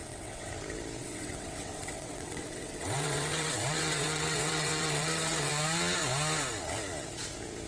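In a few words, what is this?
chainsaw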